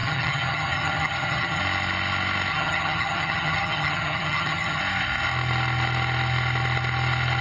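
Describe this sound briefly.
Racing sidecar outfit's motorcycle engine running hard at speed, heard from on board with wind rush; its note jumps abruptly several times as the rider changes gear.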